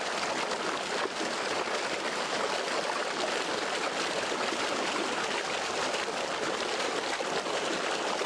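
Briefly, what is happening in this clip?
Steady rush and splash of Nile water flowing fast along a narrow stone-lined irrigation channel and spilling through a gap between stones.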